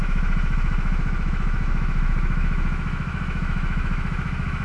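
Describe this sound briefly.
A go-kart's small petrol engine running under way, heard from on board the kart.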